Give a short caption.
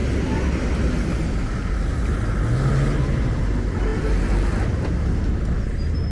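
City street traffic: cars and buses passing with a steady engine and tyre rumble.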